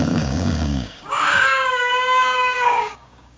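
Baby crying over a baby monitor: a short burst of noise, then a long wail, with a second wail starting near the end.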